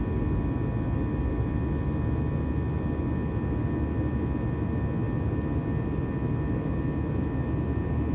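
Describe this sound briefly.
Jet engine noise inside the cabin of a Boeing 737 MAX airliner, its CFM LEAP-1B turbofans running: a loud, steady rumble with several steady whining tones above it.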